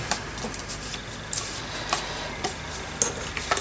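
Paper and cardboard pieces being handled and set down on a hard tabletop: a few light, irregular clicks and taps with faint rustling.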